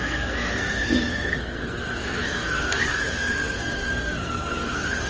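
JJRC H36 mini quadcopter's four tiny coreless motors and propellers whining in flight. The pitch wavers up and down with the throttle, sinking lower for a second or so in the middle before rising back.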